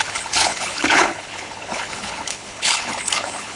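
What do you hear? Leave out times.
Splashing and sloshing in shallow muddy water as people wade and grope with their hands for fish, in scattered short splashes.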